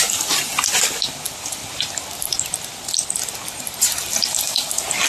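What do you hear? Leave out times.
Potato bajji deep-frying in hot oil in a kadai, crackling and sizzling with irregular sharp pops.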